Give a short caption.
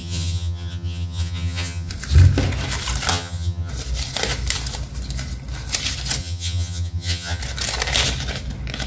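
A sheet of paper being folded and creased by hand into an origami crane: crinkling and rustling.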